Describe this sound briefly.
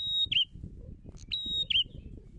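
A caged prenjak calling.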